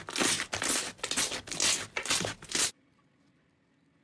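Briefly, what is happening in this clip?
Hands kneading and pressing slime.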